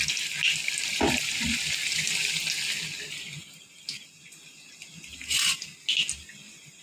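Batter-coated boiled egg sizzling in hot oil in a kadai as it is dropped in, a steady hiss that fades out about three and a half seconds in. A few faint clicks follow, with a sharper tick about five and a half seconds in.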